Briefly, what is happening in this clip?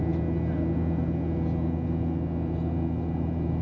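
Steady cabin noise inside a Boeing 737 in flight: an even, low drone of the jet engines and the air rushing past the fuselage.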